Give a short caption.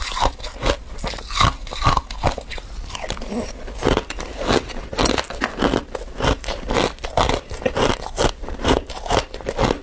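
Crushed ice being bitten and chewed close to a clip-on microphone: a dense, unbroken run of sharp crunches.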